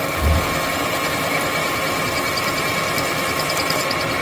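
Milling machine spindle running with a 5/16-inch twist drill feeding slowly through a steel shaft and worm gear hub: a steady machine sound with a constant high tone. There is a brief low bump about half a second in.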